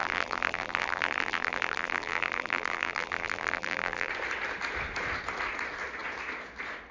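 Audience applauding, a room of people clapping together, with one clapper close to the microphone. It starts all at once, holds steady, then thins into a few separate claps near the end and stops.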